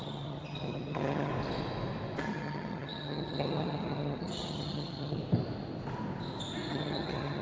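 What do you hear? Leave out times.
Real tennis rally: the solid cloth-covered ball is struck by wooden rackets and knocks off the floor, walls and penthouse roof of the indoor court.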